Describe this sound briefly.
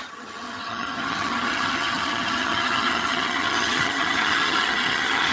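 LNER A3 Flying Scotsman steam locomotive working slowly with its cylinder drain cocks open.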